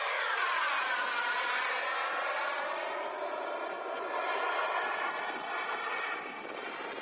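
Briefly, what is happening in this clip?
A radio-controlled model MiG-29 jet flying by low.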